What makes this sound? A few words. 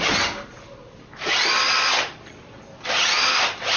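power drill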